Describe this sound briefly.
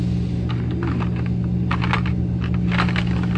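Light plastic clicks and rustles of blister-packed Hot Wheels cars being handled and flipped through, in small clusters, over a steady low hum.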